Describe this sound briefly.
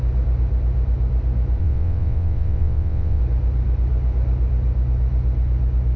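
Tadano 180G-5 crane's diesel engine running steadily, heard from inside the operator's cab as a loud, deep drone with a steady hum above it.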